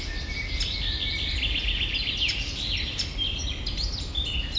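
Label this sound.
bird nestlings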